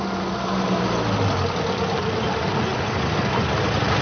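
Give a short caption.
Engine of a vintage 1940s sedan running as the car drives up a dirt street, with a rough noise under the engine note.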